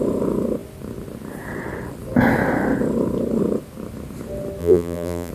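Domestic tabby cat purring while being stroked. The purr is faint and comes in phases of about a second or more, with short pauses between breaths, and there are a couple of brief faint clicks.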